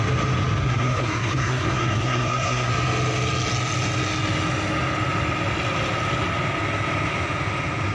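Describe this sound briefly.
Combine harvester's engine and threshing machinery running steadily with a constant hum while it cuts ripe rice.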